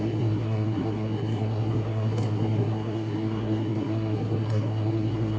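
A steady low hum over room noise, with a few faint short ticks now and then.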